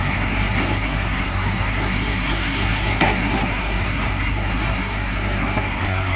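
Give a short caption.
JCB 3DX backhoe loader's diesel engine running steadily under load while the backhoe digs.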